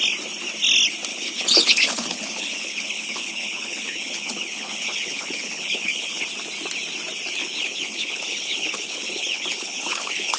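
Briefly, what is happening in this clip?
A large flock of 15-day-old broiler chicks peeping in a dense, continuous chorus.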